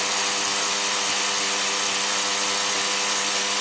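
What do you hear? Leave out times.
Kubota B2650 compact tractor's three-cylinder diesel engine running steadily at low revs, still warming up a couple of minutes after a cold start at freezing. Its pitch shifts slightly a few times.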